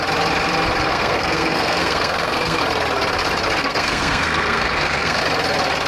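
Farmtrac 60 tractor's diesel engine running steadily under load in first gear as it pulls a plough through the soil.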